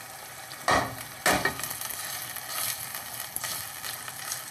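Puréed cannellini beans scraped out of a glass bowl into a pot of simmering soup with a spatula, with two sharp utensil knocks about a second in and half a second later, then stirring over a faint sizzle from the pot.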